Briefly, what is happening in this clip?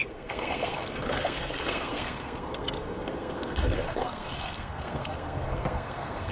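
Water splashing and sloshing as a hooked bass is reeled in and thrashes at the surface beside a small boat.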